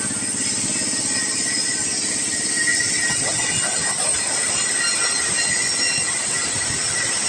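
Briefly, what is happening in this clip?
Bandsaw mill running and sawing sengon timber into boards: a steady high hiss with a constant whine from the blade.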